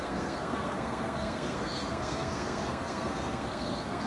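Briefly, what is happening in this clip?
Steady background noise with many small birds chirping in short, high calls throughout.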